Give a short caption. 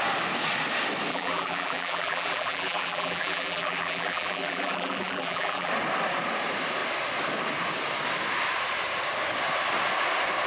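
Boeing 767-300ER jet engines running at high power.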